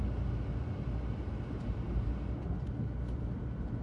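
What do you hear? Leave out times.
Steady low rumble of a 500 series Shinkansen heard from inside the carriage, running at reduced speed.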